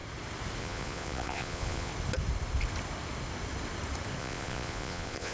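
Wind on the microphone: a steady rushing hiss with a gusty low rumble. Two sharp clicks come about three seconds apart.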